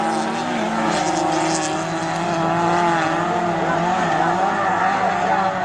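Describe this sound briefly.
Several small autocross cars racing on a dirt track, their engines revving hard and lifting off through the corners.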